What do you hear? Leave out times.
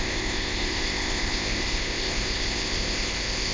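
A heavy diesel engine running steadily with a constant hum, while a broken-down coach is drawn up the ramp onto a recovery low-loader.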